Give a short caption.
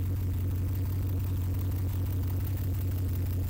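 2009 Chevrolet Silverado's engine idling, loud and steady, with an unchanging low drone and no revving, heard close to the open engine bay.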